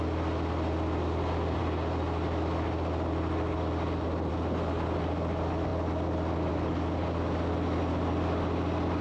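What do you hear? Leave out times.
Heavy diesel truck engine running steadily under way, a constant low drone with road noise.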